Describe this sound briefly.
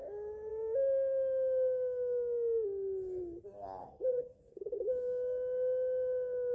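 Pelung ringneck dove (puter) giving long drawn-out coos, a female calling for a male.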